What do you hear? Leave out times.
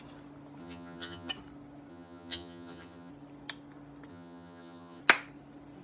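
A metal fork clinking and scraping against a glass baking dish while eating, in scattered short clicks.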